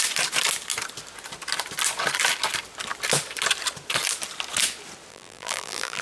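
Dry dead sapling being knocked over and pulled through snow-laden branches: an irregular run of sharp cracks and twig snaps, the loudest about three and four and a half seconds in, then a few fainter clicks.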